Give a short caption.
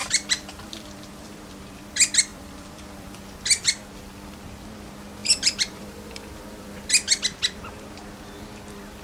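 Little woodpecker (Veniliornis passerinus) calling.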